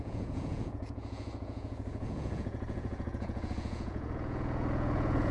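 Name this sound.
ATV engine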